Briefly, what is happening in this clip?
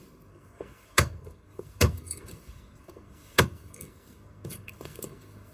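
A heavy iron blade chopping and shaving a small piece of wood held on a wooden chopping block. The strikes are sharp and irregular, often two to four in quick succession, with short pauses between.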